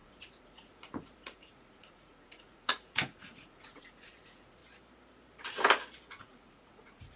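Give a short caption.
Trading cards and a plastic toploader handled on a table: a few scattered soft clicks and taps.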